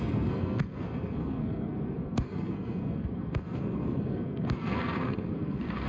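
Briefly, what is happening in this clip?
Aerial fireworks going off: a continual run of sharp bangs and crackles over a low rumble, with several spells of dense crackling.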